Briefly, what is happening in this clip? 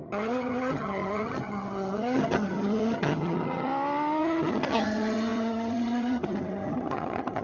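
Koenigsegg Jesko's twin-turbo V8 under hard acceleration, its pitch climbing and dropping back with each quick gear change.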